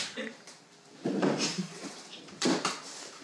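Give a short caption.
A few sharp slaps and taps spread through the room, with short bursts of muffled laughter from people holding water in their mouths.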